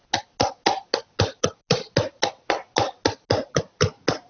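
Soft, regular rubbing strokes, about four a second, of a small therapy ball being worked by hand against the calf.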